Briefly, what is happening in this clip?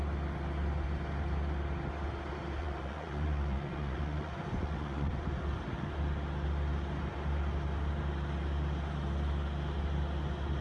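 Steady low engine hum with a constant drone, unchanging throughout.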